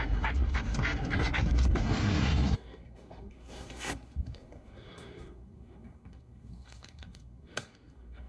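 A small black dog panting rapidly and loudly, with about four quick breaths a second. About two and a half seconds in it cuts to much quieter sounds, with one sharp click near the end.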